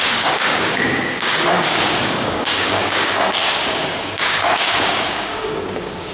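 A table tennis ball bouncing on the table and bat: about nine sharp clicks, mostly in quick pairs, stopping about four and a half seconds in.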